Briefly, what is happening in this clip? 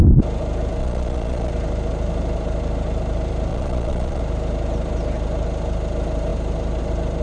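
A brief low wind rumble on the microphone.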